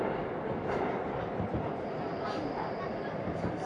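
Seoul Subway Line 1 electric train running through a tunnel, heard from inside the car: a steady, loud rolling rumble of wheels on rail, with a few short clicks.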